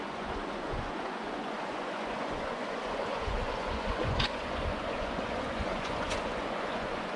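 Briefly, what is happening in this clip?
Shallow rocky creek running over stones in riffles: a steady rush of water, with a few brief clicks.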